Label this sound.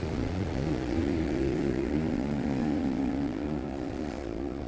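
boat engine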